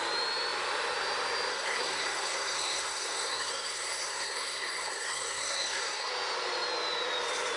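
Evolution S355MCS 14-inch metal-cutting chop saw running at full speed with its carbide-tipped thin-steel blade, cutting through a thin-walled (about 1 mm) round steel tube; the cut adds a ringing whine from about two to six seconds in. About six seconds in the motor is switched off, and the whine falls steadily in pitch as the blade spins down.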